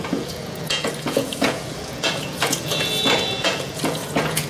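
Wooden spatula stirring chunks of chicken, potato and carrot in a stainless steel pressure cooker, knocking and scraping against the pot in irregular clacks, with a short metallic ring about three seconds in.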